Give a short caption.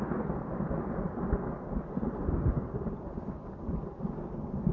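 Thunder rumbling low with a few sharper cracks, slowly dying away.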